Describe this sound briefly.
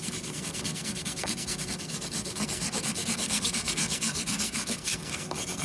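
An oil pastel rubbed hard back and forth across paper.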